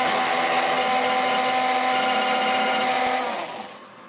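CNC spindle motor running at speed with a steady whine, then winding down and stopping near the end.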